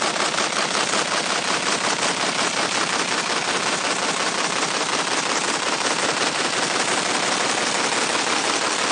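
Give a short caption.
Fiber laser engraving the steel head of a sledgehammer: a steady, rapid crackling buzz as the pulsed beam ablates the metal.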